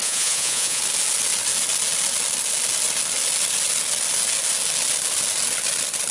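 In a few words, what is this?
fountain firework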